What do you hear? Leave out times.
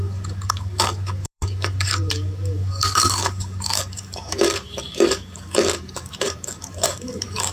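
Close-up crunchy chewing of raw basmati rice and baby carrot.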